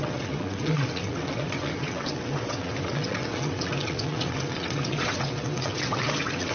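Pork hock deep-frying in a pot of hot oil on its second fry to crisp the skin: steady sizzling and bubbling with scattered crackles and pops.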